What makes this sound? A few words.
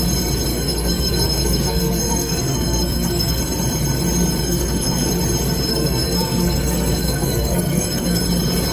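station bell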